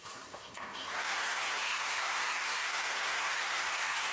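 Audience applause: a few scattered claps, then the full audience breaks into steady clapping about a second in.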